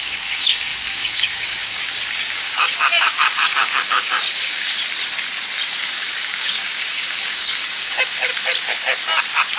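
Waterfowl calling: two runs of rapid repeated calls, about five a second, about two and a half seconds in and again near the end, over a steady background hiss.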